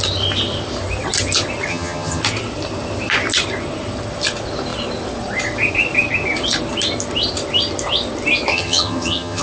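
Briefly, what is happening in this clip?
Close-up eating sounds of rice and egg curry eaten by hand: sharp wet mouth clicks and smacks while chewing, the loudest a few single snaps. Birds chirp in the background in several short trilling runs.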